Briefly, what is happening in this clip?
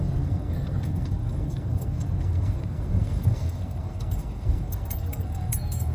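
Car engine and tyre noise heard from inside the cabin as the car drives slowly: a steady low rumble.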